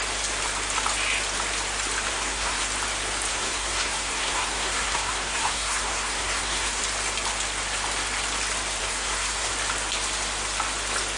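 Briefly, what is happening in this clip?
Steady heavy rain pouring down, with many close drops ticking on hard surfaces.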